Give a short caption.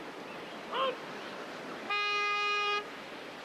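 Whitewater rushing on a slalom course, with three short shouts from spectators.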